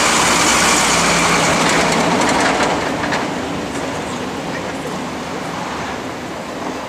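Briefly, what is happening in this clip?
City street traffic noise, steady throughout.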